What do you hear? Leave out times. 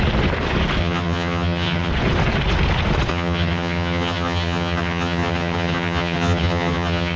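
Mobility scooter on the move: steady low rumble with wind buffeting the microphone and frequent short knocks and jolts.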